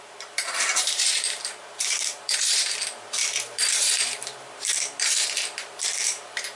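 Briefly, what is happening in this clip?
Lumps of rock sugar scooped with a wooden spoon from a ceramic bowl and dropped into a glass jar.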